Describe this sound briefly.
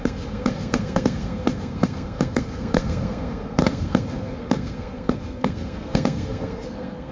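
Kerala temple-festival fireworks (vedikettu).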